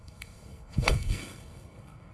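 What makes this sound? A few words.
golf iron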